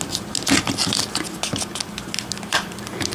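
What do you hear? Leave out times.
Hard plastic clicking and scraping as a small plastic shield is handled and pressed onto an action figure's arm.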